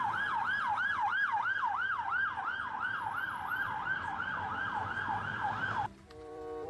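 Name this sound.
police siren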